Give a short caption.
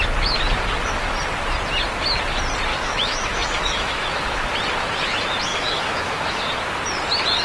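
Outdoor riverside ambience: a steady rushing hiss like flowing water, with many short, high chirps from small birds all through.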